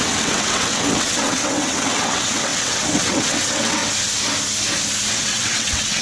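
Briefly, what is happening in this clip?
Pressure washer jet blasting water onto a greasy gearbox casing: a loud, steady hiss of spray with a steady low hum underneath.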